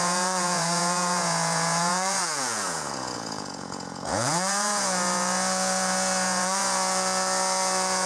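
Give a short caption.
Gas chainsaw cutting along the length of a log in a lumber cutting guide, running at full throttle in the cut.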